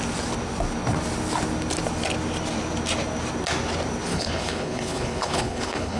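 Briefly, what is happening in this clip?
Paperboard cake box being packed by hand: a plastic-wrapped roll cake slid in and the lid folded and tucked shut, with a few sharp taps and clicks of the card.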